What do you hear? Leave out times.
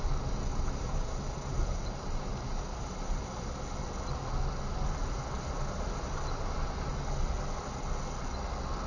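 Car driving slowly along a rough dirt road.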